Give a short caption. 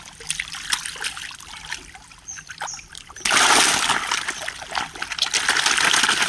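A crowd of catfish thrashing and splashing at the water's surface in a feeding frenzy.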